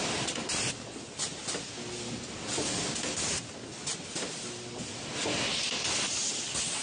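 Automatic chain-link welding machine cycling: sharp hissing bursts with mechanical clicks, about one a second, as each link is welded.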